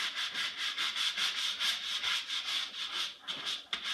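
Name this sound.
scrub brush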